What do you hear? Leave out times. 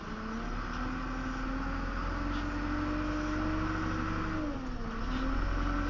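John Deere 310 SG backhoe's four-cylinder diesel engine running as the machine drives along, heard from inside the cab.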